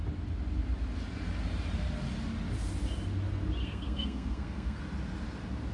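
A steady low rumble, with a few short, light clinks about halfway through as glass wine bottles are set into a melamine-board wine rack.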